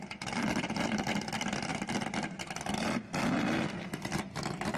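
Jet boat's engine running at speed across the water, its note rising briefly about three seconds in.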